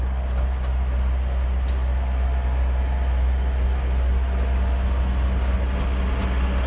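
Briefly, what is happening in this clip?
A vehicle engine running steadily at an even speed, a low drone that holds the same pitch, with a few faint clicks over it.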